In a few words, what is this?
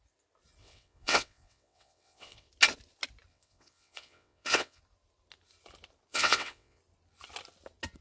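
knocks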